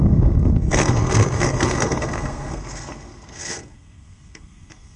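Baby Ace RC model airplane rolling across grass, heard from on board: a rumbling roll, then grass brushing and scraping against the airframe and wheels for a few seconds, fading out as the plane coasts to a stop. A few faint ticks follow.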